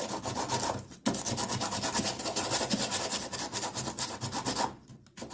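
Hand sanding of fiberglass with a sanding block: rapid back-and-forth scraping strokes, with short pauses about a second in and near the end.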